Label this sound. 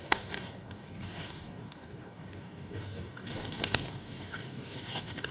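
clicks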